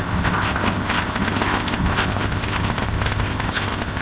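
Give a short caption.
Heavy rain falling steadily, a dense patter of drops, over a constant low hum.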